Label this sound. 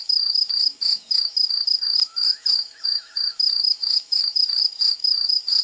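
insects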